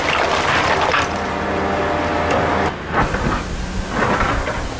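Hydraulic excavator's engine running while stones clatter and tumble from its bucket onto a stone weir being repaired.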